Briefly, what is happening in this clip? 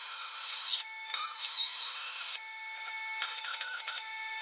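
Die grinder running with a high whine that wavers in pitch as the burr bites into the metal, stopping and starting several times. It is cleaning out a kingpin bearing bore that a disintegrated bearing has chewed up.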